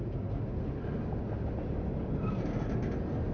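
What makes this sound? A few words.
freight train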